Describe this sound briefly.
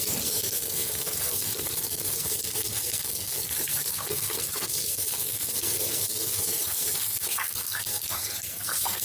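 A jet of water spraying and splashing steadily across a wet rug.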